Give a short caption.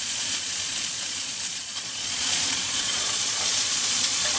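Bits of meat sizzling in oil in a nonstick frying pan over a gas flame: a steady high hiss with a few faint clicks.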